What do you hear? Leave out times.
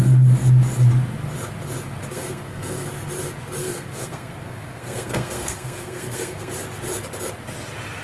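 Graphite pencil scratching on sketchbook paper in short, quick strokes.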